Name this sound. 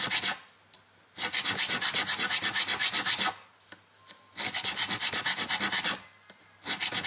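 fret sanding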